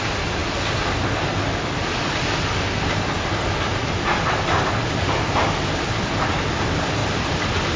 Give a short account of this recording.
recorded during heavy storm on a hotel balcony. building across the street is a parking lot. There are a lot of metal sheets and wires. Wind bending the sheets and roofing of the parking lot as well as swooshing in the wires. (roland r-07)